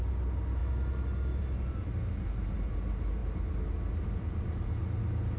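Inside the cab of a moving semi-truck: the steady low drone of the diesel engine and road noise while cruising.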